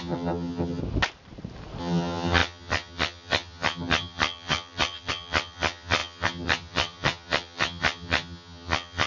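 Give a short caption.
Gunshots fired at a laptop: three single shots.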